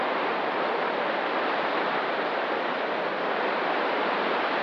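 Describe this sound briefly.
Ocean surf washing steadily against a rocky coast, an even hiss of waves with no single break standing out.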